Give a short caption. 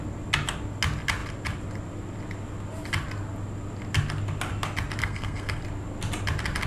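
Computer keyboard keys pressed at an irregular pace, single clicks and short clusters, over a faint steady electrical hum.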